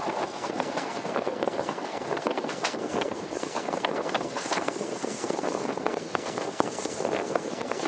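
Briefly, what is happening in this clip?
A passenger train running steadily, with the rumble and irregular clicking of its wheels on the rails, and wind rushing over the microphone held out of the carriage window.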